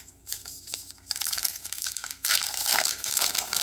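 A baseball card pack's paper wrapper being torn open and crinkled in the hands. A few light ticks come first, then the crinkling builds and is loudest over the last second and a half.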